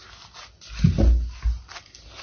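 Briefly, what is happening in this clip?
Hands kneading soft buttery cookie dough in a glass bowl: irregular squishing and rubbing, with a few dull thumps.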